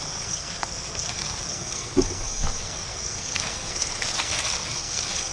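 Steady, high-pitched chorus of insects, slightly pulsing. A couple of short, dull thumps a little over two seconds in.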